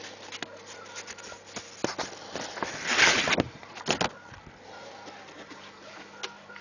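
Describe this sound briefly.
Scattered handling clicks and rustles around a turntable.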